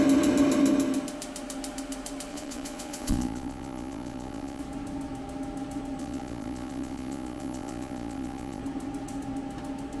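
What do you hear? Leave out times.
RIDGID 18-volt hybrid propane forced-air heater starting up: its fan runs with a steady hum and a rapid, even ticking.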